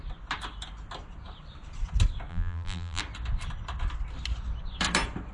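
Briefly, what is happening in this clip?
Scattered metal clicks and knocks of hand-tool work on a garden tractor's seat mounting, with birds chirping.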